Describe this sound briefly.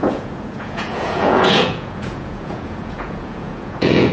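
Cardboard box being handled and opened.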